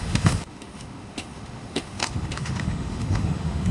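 Low wind rumble and handling noise on a handheld camera microphone, dropping away about half a second in to quiet outdoor ambience broken by scattered sharp clicks.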